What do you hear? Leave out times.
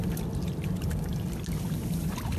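Fishing net being hauled by hand over the side of a small wooden boat, with water pouring and dripping off the mesh and scattered light knocks and clicks, over a steady low hum.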